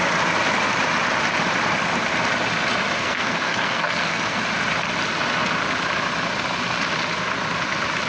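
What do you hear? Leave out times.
Vervaet Hydro Trike self-propelled muck spreader running steadily as it drives across the field spreading sewage sludge.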